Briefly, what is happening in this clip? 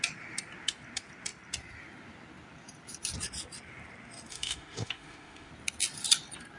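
A small knife peeling and trimming red onions: dry onion skin crackling and tearing.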